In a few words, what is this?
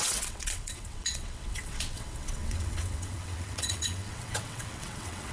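napkin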